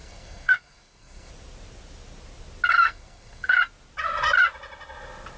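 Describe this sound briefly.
Wild turkeys calling.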